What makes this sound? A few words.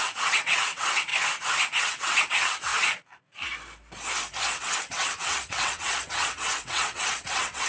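sanding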